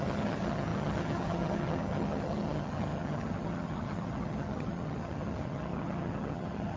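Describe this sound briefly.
Heavy diesel trucks passing on an expressway: a steady deep engine drone over tyre and traffic noise.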